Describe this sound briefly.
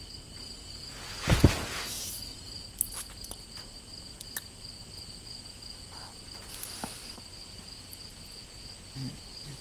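Crickets chirping steadily in a rapid, high-pitched pulsing trill. A few soft clicks and knocks come through it.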